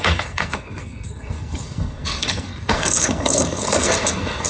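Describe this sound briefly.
Light clicks, taps and scrapes of hard plastic: a Littlest Pet Shop figure being handled and pushed into a plastic tree playset.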